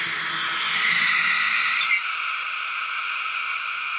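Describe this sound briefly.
Märklin BR 212 model locomotive's mfx sound decoder playing its diesel engine sound through tiny built-in speakers, thin and tinny with no bass, over the model's running noise on the track.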